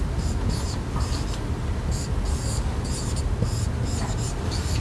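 Marker writing on a whiteboard: a string of short, quick scratchy strokes as words are written, over a steady low room hum.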